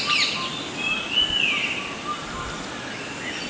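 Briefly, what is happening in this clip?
Wild birds singing.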